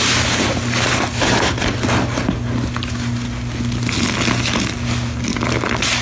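Soaked green foam sponges squeezed and wrung by hand in a bucket of soapy cleaner lather, the foam crackling with many small pops and wet squishes.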